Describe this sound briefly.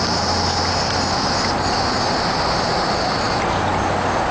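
Hieroglyphic cicada (Neocicada hieroglyphica) calling.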